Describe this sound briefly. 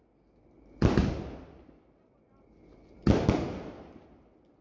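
Fireworks going off one after another.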